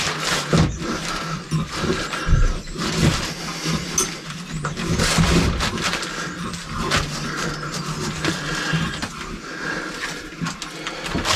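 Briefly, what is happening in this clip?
Rotary tube cutter being turned around a bicycle fork's thick aluminium tube: irregular scraping strokes and clicks as the cutting wheel bites into the metal.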